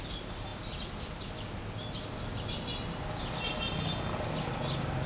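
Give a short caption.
Small birds chirping in short, scattered high notes over a steady low rumble of distant traffic.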